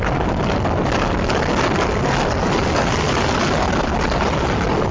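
Steady, loud rumble and rush on the open deck of a Star Ferry: the ferry's engine drone and the wash of water, with wind buffeting the microphone.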